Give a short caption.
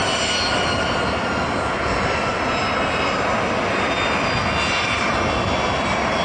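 The twin Williams FJ44-4A turbofans of a Cessna Citation CJ4 business jet running at taxi power: a steady whine of several high tones over a rushing hiss.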